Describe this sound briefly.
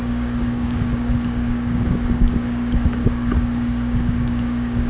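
Steady low-pitched hum over a constant low rumble, unchanging throughout, with faint scattered ticks.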